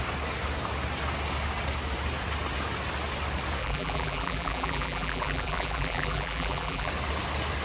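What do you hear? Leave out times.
Steady rushing hiss of falling water, with a steady low rumble underneath.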